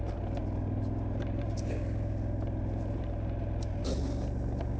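KTM 1290 Super Adventure's V-twin engine running steadily at low revs while riding an off-road forest track; the engine note shifts lower about four seconds in.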